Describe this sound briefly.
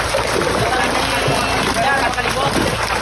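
Rushing, splashing water pouring into a harvest net, with milkfish thrashing in the flow as the pond is drained. Voices are heard faintly in the background.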